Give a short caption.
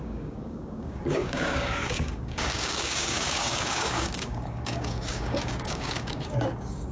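Unboxing in a cardboard box.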